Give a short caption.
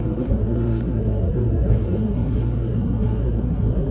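Engine of a Terex Quadstar running steadily, with a few short clicks.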